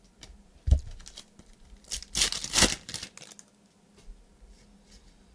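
A stack of trading cards handled and flipped through by hand: scattered small clicks of cards, a sharp knock about half a second in, and a louder rustle of cards sliding over one another a little before the middle.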